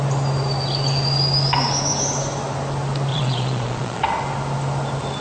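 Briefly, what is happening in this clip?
Songbirds calling in woodland.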